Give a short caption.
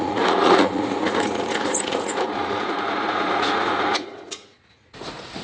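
Ledacraft benchtop drill press running steadily while its bit bores into a wooden workpiece.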